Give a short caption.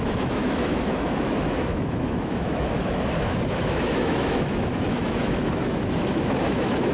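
Freight train passing close below.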